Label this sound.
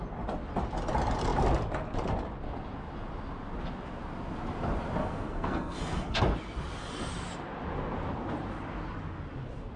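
garbage truck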